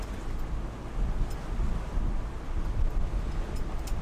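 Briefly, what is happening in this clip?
Wind rumbling steadily on the microphone over the wash of choppy river water past a moving catamaran.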